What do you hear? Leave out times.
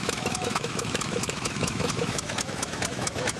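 Small air-cooled single-cylinder stationary engine running steadily with a fast, even firing beat.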